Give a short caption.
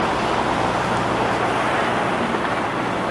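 Ferry's engines humming steadily, a constant low drone under an even rushing noise.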